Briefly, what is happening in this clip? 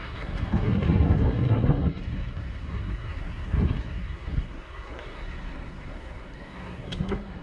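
Riding noise from a Specialized Levo electric mountain bike on a dirt trail: wind buffeting the microphone and the rumble of tyres over rough ground.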